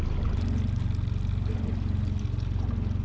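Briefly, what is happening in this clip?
Small tiller outboard motor running steadily at trolling speed, a low even hum, with water washing along the aluminum hull.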